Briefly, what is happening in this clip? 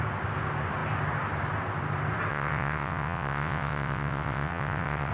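Steady outdoor ambience at a rocket launch pad: an even hiss with a low hum underneath that fades and returns.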